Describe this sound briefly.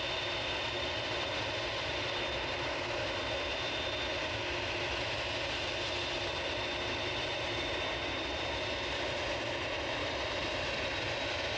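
The four GEnx-2B turbofan engines of a Boeing 747-8 freighter running at taxi power.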